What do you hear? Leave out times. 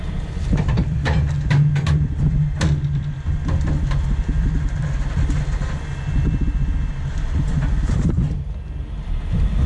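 Heavy rotator tow truck's diesel engine running steadily to drive its hydraulic winches while the wrecked truck is pulled, with a faint whine on top. Occasional sharp knocks and clanks come through, several of them.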